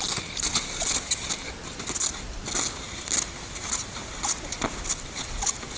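Cross-country skis and poles on groomed snow: crisp crunching and scraping strokes of classic striding and pole plants, roughly two a second and slightly uneven.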